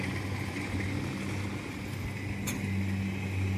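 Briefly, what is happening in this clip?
Diesel engines of a tracked rice-hauling cart and a Kubota combine harvester running steadily at an even pitch, a low drone.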